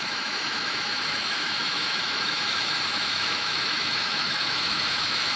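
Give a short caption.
Geiger counter with an SI-8B pancake tube, counting strong strontium-90 beta radiation so fast that the clicks merge into a dense, even hiss. It grows slowly louder as the check source is brought closer.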